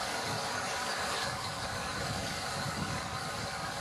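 Rebuilt Bulleid West Country class steam locomotive 34046 Braunton standing with steam hissing from it, a loud, steady hiss.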